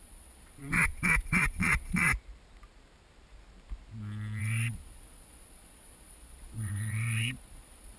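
Duck call blown in a run of five quick quacks that fall in pitch, then two long drawn-out quacks, each about a second, a couple of seconds apart.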